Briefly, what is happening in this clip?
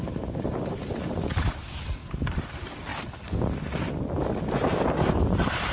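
Wind rushing over a phone's microphone while sliding downhill on a ski slope, with the hiss and scrape of edges on hard-packed snow. The noise swells and dips unevenly.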